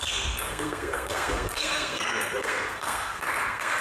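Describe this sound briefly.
Table tennis ball clicking off bats and the table in rallies, short sharp ticks in irregular runs, echoing in a sports hall.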